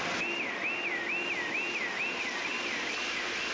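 A car alarm wailing, a high falling sweep repeated about twice a second, over the steady hiss of vehicle tyres on a flooded road. Both cut off abruptly near the end.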